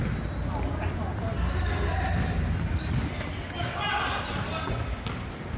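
A run of dull low thumps, with faint voices later on.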